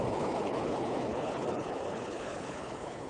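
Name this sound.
ocean waves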